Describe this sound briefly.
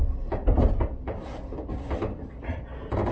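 A climber straining on wooden ceiling beams.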